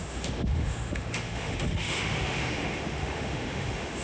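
Low, steady rumble of a car moving through a parking lot, with a short sharp knock just after half a second in and a softer one near two seconds.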